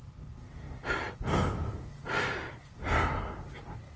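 Four quiet, heavy breaths or sighs from a person, one after another starting about a second in, each a short rush of breath without voiced words.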